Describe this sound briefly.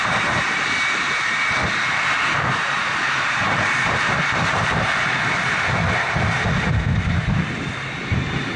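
Twin jet engines of a jet-powered truck running at full power with afterburner flame: a loud, steady jet roar with a high whine and many sharp crackles and pops as the truck runs down the runway.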